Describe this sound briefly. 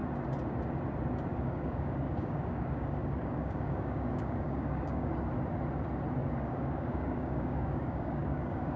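Steady cabin noise inside a Boeing 737 MAX 8 in flight: the hum of its CFM LEAP-1B engines mixed with airflow noise, unchanging in level and pitch.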